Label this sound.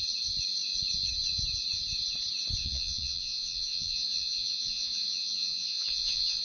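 insects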